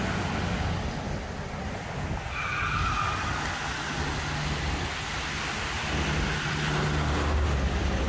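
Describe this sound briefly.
Road traffic passing.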